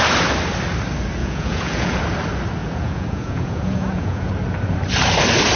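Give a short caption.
Small sea waves washing onto a beach.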